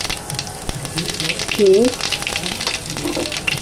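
Cumin seeds sizzling and crackling in hot mustard oil in a kadhai: the tempering (tadka) that starts the dish, a steady hiss full of quick small pops.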